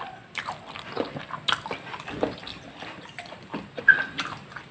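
Close-up mouth sounds of a person eating vegetable soup and a fried fritter: chewing, lip-smacking and small clicks in an irregular run, with one brief high squeak about four seconds in.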